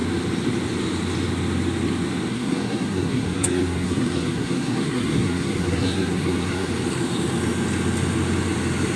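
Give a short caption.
Kubota DC-60 combine harvester's diesel engine running steadily under load as it cuts and threshes rice.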